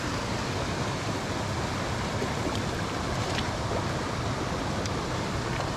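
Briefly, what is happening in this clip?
Small rocky brook running over stones: a steady rush of water, with a few faint ticks scattered through it.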